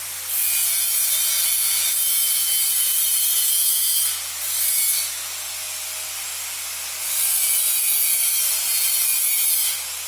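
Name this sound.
welding arc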